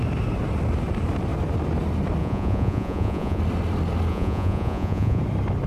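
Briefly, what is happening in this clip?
Motor scooter engine running steadily as it is ridden, heard from the rider's seat as a low, even drone.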